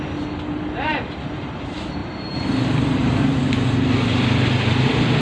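A motor engine running steadily, starting about two and a half seconds in as a low, even hum over a steady background hiss.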